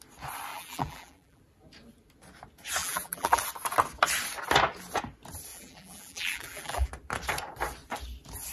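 A hardcover picture book being opened and its thick pages turned by hand: paper rustling and flapping with soft knocks. This runs from about two and a half seconds in, after a brief faint rustle and a quiet moment.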